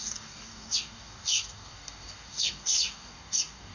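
Sparrows chirping: short, high chirps every half second to a second, bunched closer together about two and a half seconds in.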